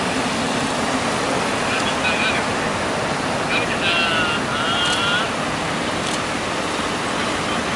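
Steady road noise of a motorcade passing at moderate speed: tyres on asphalt and engines of black Toyota Century sedans and Toyota HiAce vans. A faint voice calls out twice in the middle.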